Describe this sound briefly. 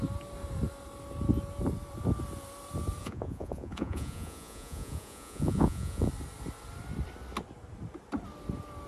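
Mercedes W124 power window motor and regulator driving the rear door glass, a steady whine in three runs with short stops between.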